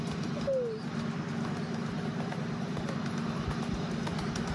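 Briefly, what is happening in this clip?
Ride-on miniature railway train running along the track: a steady low drone from the locomotive with frequent clicks from the wheels on the rails.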